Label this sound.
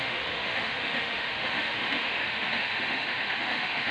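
passenger train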